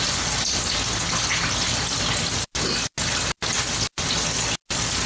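Catfish frying in hot oil: a steady, faint sizzle. Several brief moments cut out to total silence.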